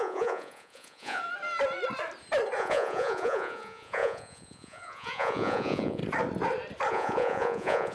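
Several dogs barking repeatedly in short sharp barks, mixed with yips and whining; the barking is densest in the second half.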